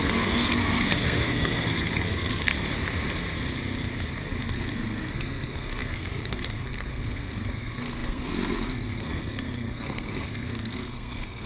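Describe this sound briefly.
Bike riding along a snow-covered street: steady tyre and wind noise, with a low hum that rises and falls in pitch as the speed changes.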